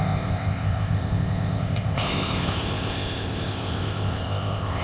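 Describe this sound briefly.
A 1998 Kenworth T800's Detroit Diesel Series 60 12.7-litre inline-six diesel running steadily at idle.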